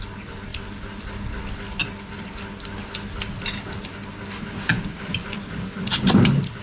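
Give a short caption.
Metal spoon clinking and scraping against a ceramic rice bowl during a meal.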